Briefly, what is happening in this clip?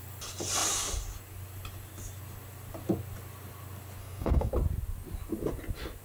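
Walnut furniture parts being handled and fitted.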